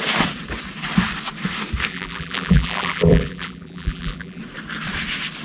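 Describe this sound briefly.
Paper towels rustling and crinkling as hands fold and press them over raw fish fillets to blot out the oil.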